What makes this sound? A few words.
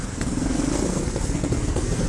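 motorcycle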